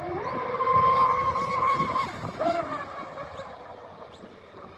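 Electric RC speedboat's brushless motor and propeller whining at speed on 6S as the boat passes. The whine is loudest about a second in, drops in pitch at about two and a half seconds, then fades away.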